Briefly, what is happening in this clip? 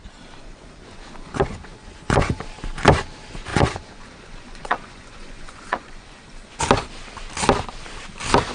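Cleaver chopping vegetables on a wooden cutting board.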